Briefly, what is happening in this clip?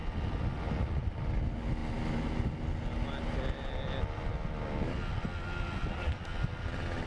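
Yamaha RX-King two-stroke single-cylinder engine running while the bike is ridden.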